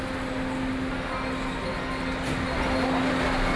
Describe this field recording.
Waiting for the MRT, Sony PCM D50 + Soundman OKM II